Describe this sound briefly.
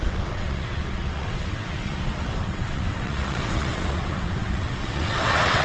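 Airbus A380's four Engine Alliance GP7200 turbofans at takeoff power during the takeoff roll.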